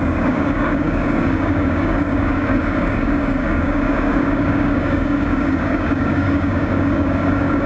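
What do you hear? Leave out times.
Light experimental aircraft's engine and propeller running steadily at takeoff power through the takeoff roll and climb-out, the pitch holding level throughout.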